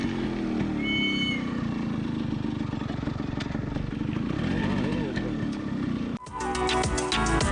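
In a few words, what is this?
motorcycle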